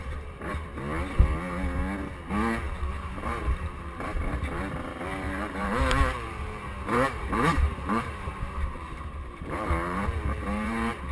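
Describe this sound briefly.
KTM 85cc two-stroke dirt bike engine revving up and down constantly as the rider works the throttle along a rough woods trail. It is heard close from a camera mounted on the bike, with several sharp knocks from the bumps.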